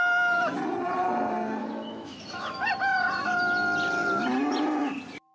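Farm animal calls: a long crowing call, then a second long call with a sharp rise at its start, then a lower call. All of it cuts off suddenly about five seconds in.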